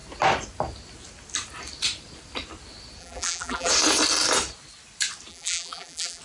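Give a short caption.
A person chewing mouthfuls of rice and mutton gravy eaten by hand: wet smacks and small mouth clicks throughout.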